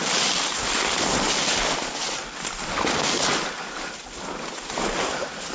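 Footsteps through tall dry grass, the stalks swishing and crackling against the legs with each stride, easing off for a moment after the middle.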